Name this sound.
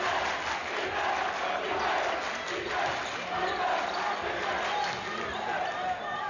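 basketball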